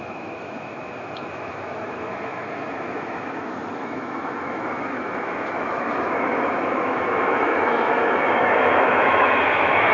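Jet airliner's engines running, a steady rushing noise that grows louder through the whole stretch as the aircraft comes closer.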